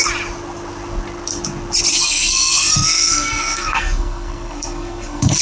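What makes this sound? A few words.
electric motor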